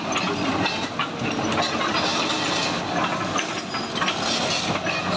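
Hitachi ZX210 hydraulic excavator travelling on its steel crawler tracks: the diesel engine runs steadily under a constant rattle of knocks and clanks from the track links and rollers.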